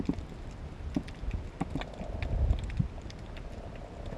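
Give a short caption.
Underwater ambience heard through an action camera's waterproof housing: scattered faint clicks and crackles over a low rumble.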